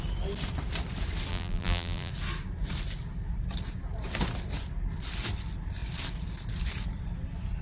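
Clear plastic wrapping bag crinkling and rustling in irregular snatches as hands pull it back from a new printer.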